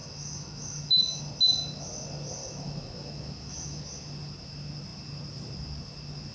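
Two computer mouse clicks, about half a second apart, a little over a second in, over a steady background of chirring crickets.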